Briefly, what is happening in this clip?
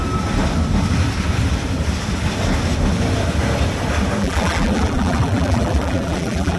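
Electric passenger train rolling into a station platform on the next track, a steady low rumble with scattered rail clicks.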